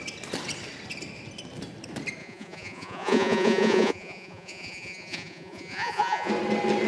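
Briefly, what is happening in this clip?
Doubles badminton rallies: rackets sharply striking a feather shuttlecock again and again, with short shouts from players several times between the hits.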